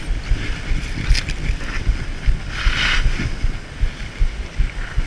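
Skis hissing through powder snow with wind buffeting the helmet camera's microphone, uneven rumbling gusts and a few sharp ticks; a louder hiss of snow a little past halfway.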